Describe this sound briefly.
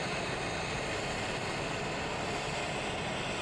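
Steady outdoor city ambience: a continuous, even roar with no distinct events standing out.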